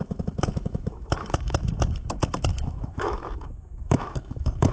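Paintball markers firing sharp shots, singly and in quick strings of several a second, with the loudest cracks near the end.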